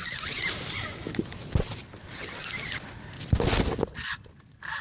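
Fishing reel drag buzzing in uneven spurts as a big fish, likely a shark, pulls line off the reel. Two sharp knocks come about one and a half and three and a half seconds in.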